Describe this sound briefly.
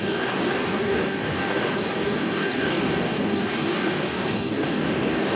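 Tank cars of a long freight train rolling past at close range: a loud, steady rumble of wheels on rail.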